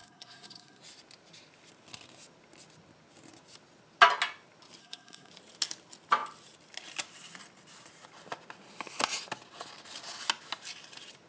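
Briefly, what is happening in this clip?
Folded slips of thin paper being unfolded, flattened and handled: a steady run of short, crisp crinkles and rustles.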